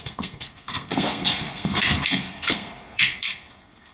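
A series of sharp, irregular clicks and taps, several coming in quick pairs, in a small room.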